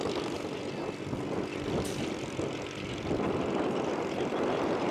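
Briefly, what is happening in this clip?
Aircraft engine running.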